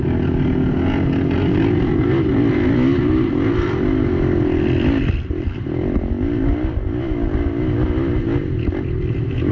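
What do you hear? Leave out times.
Racing ATV engine running hard throughout, its pitch rising and falling as the throttle is worked. Scattered knocks and clatter from the quad bouncing over rough dirt and rocks run through it.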